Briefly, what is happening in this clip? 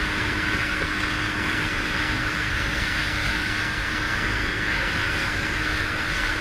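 Steady wash of wind and water around a small motorboat, with a faint steady hum underneath.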